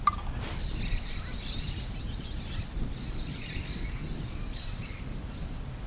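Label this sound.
birds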